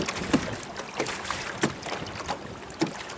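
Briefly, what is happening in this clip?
Choppy lake water slapping and splashing irregularly against the hull of a small boat.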